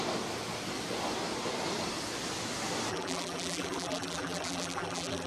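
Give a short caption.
Hanshin Railway electric train moving along the station platform.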